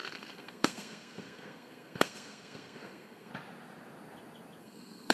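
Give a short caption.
Aerial firework shells bursting.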